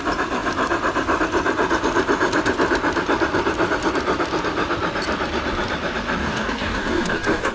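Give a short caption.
F-scale (1:20.3) model narrow-gauge steam locomotive and train running along garden track: a steady running noise with fast, fine clicking of wheels and drive over the rails.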